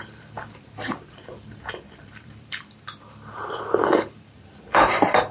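Close-up eating sounds: a person chewing a mouthful of pancake, with small wet mouth clicks and smacks. A soft sip from a cup comes about four seconds in, followed just before the end by a sudden sharp clack, the loudest sound.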